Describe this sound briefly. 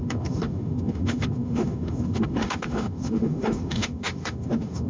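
A laptop's bottom cover being pressed back onto the chassis: a run of sharp clicks and taps as its edges snap into place, over a steady low hum.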